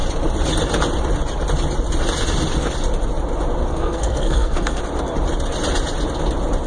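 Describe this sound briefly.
Steady diesel engine and road noise heard from inside the passenger cabin of a 2015 Prevost coach bus, deep and constant.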